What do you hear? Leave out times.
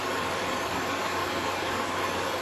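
Air Venturi high-pressure air compressor running steadily while filling a tank.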